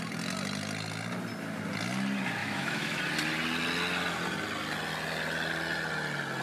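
Off-road 4x4 trial vehicle's engine revving up and down under load, its pitch rising and falling several times with a sharper rev about two seconds in.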